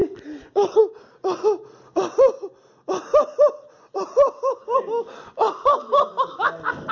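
A person laughing hard in quick runs of short, high-pitched 'ha's, broken by brief pauses.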